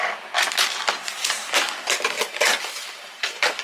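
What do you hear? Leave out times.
Cardboard parcels being opened and unpacked by hand: quick, sharp crackles and rustles of cardboard flaps and plastic packaging.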